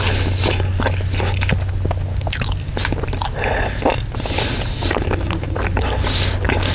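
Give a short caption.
A person biting, crunching and chewing food close to the microphone, with irregular crisp crunches and wet mouth sounds. A steady low hum runs underneath.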